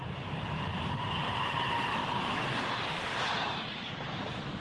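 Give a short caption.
An NR class diesel-electric locomotive hauling The Ghan passenger train comes up close.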